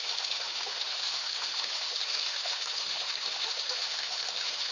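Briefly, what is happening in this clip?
Shallow rocky creek trickling over stones: a steady, even wash of running water.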